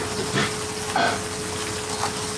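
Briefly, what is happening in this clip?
Pork belly (samgyupsal) frying on a tabletop grill, a steady sizzle with spattering oil.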